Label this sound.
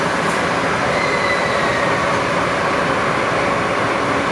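diesel locomotive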